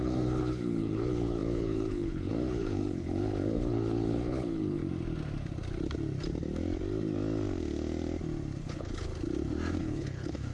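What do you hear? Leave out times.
Kawasaki KLX 140L's single-cylinder four-stroke engine being ridden hard off-road, its pitch climbing and falling again and again as the throttle is opened and closed.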